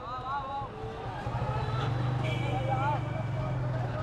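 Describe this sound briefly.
Motorcycle engine running at low speed.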